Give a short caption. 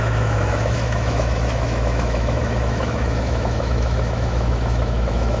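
Heavy diesel engine of a Shantui crawler bulldozer running steadily as it pushes dirt and stone, a loud low hum.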